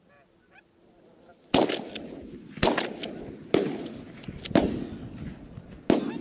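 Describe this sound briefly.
Canada geese honking as a flock flies in, faint and repeated.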